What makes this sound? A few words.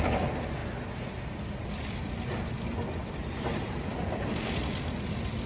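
truck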